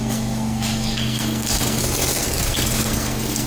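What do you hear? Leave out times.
Small cage birds (finches and Java sparrows) giving a few faint, short chirps over a steady low hum.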